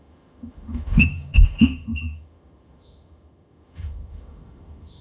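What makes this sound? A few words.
saltator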